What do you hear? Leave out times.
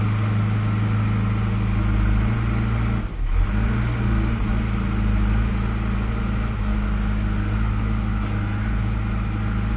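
JCB 3CX backhoe loader's diesel engine running under load as the machine drives and works its loader bucket, the engine note stepping up and down with the throttle. The sound briefly dulls.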